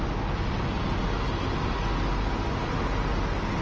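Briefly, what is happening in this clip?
Steady low rumble of heavy vehicle engines and traffic.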